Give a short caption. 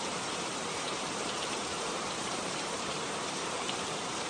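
Steady rain falling: an even, unbroken hiss with faint scattered ticks of single drops.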